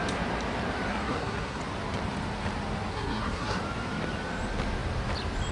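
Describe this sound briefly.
Emergency-vehicle siren wailing.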